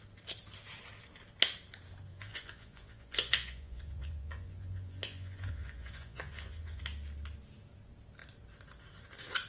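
Stiff glitter cardstock being bent and rolled by hand into a small cone, with scattered crinkles and sharp clicks as its tabs are pushed into their slots.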